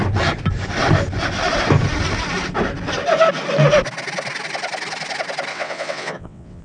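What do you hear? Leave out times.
Handsaw cutting through a softwood batten in three spells of back-and-forth strokes. Between the spells there are pauses with scattered light knocks of wood.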